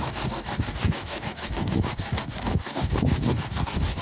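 A long wooden plank scraping back and forth across the top of a mold as it screeds wet concrete level, in uneven rasping strokes. There is a sharper knock about two seconds in.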